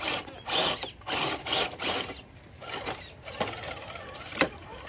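RC crawler truck's electric motor and geared drivetrain whirring in several short surges as it is throttled over rocks, followed by a few sharp clicks.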